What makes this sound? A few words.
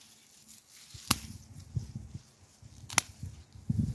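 pruning shears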